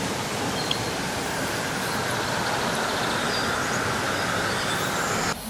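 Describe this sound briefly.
Steady rushing of a small stream's running water.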